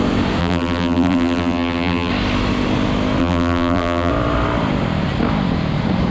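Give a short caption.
Motorcycle engine running under way.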